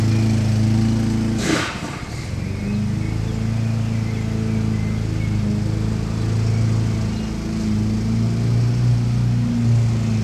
burg/wupper, schlossbergstraße: friedhof - the city, the country & me: cemetery
gardener cutting gras
the city, the country & me: may 6, 2011
Solingen, Germany, 6 May 2011, ~12:00